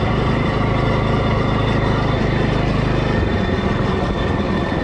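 Small engine of a homemade go-kart-style trike running at steady high revs under throttle, with wind rushing over the helmet-mounted microphone; the engine note drops about three and a half seconds in as the throttle comes off.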